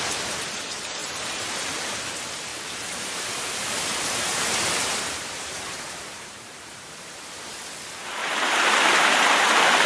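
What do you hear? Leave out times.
Heavy rain hissing, swelling and fading.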